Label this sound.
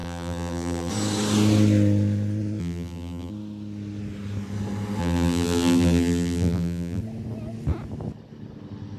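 rally car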